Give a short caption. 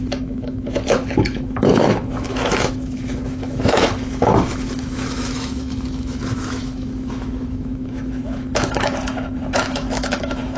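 A sealed hockey card box being handled and opened: scattered clicks and knocks of cardboard and plastic on the table.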